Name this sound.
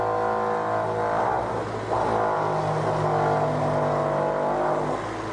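engine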